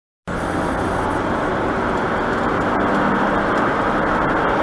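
About half a second of dead silence, then steady road and engine noise of a moving car, heard from inside the cabin.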